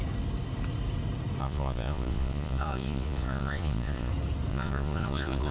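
Steady low rumble of road and engine noise inside a moving car's cabin, with voices talking over it from about one and a half seconds in.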